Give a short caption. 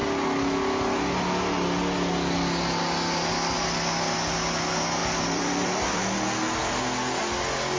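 Devel Sixteen's quad-turbo V16 running a full-power pull on an engine dyno, pulling to about 4,500 hp. A high whine rises steadily in pitch over the engine note as it revs.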